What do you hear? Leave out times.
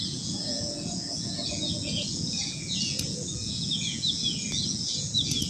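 Small birds chirping, many short, quick chirps overlapping throughout, over a steady low rumble.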